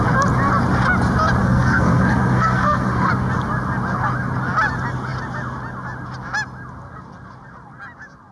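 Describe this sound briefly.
A large flock of Canada geese honking together, many overlapping calls at once.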